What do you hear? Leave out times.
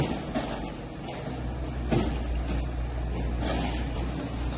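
Excavators demolishing a concrete-framed building.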